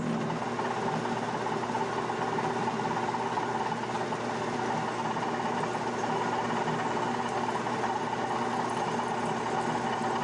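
Metal lathe switching on about a third of half a second in and running steadily while a 1/4-inch twist drill in the tailstock chuck bores a blind pilot hole into the spinning aluminium stock, throwing off chips.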